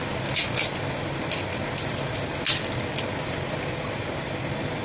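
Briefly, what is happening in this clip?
Dry, papery garlic skin crackling and snapping as cloves are peeled by hand: scattered small crisp clicks.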